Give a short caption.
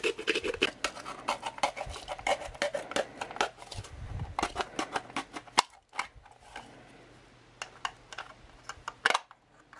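P-38 can opener biting and working around the rim of an old, rusted tin can.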